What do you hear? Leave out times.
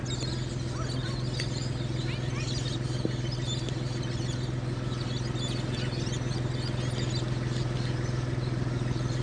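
Ride-on cricket pitch roller's engine running steadily as the roller drives down the pitch, growing gradually louder as it comes closer.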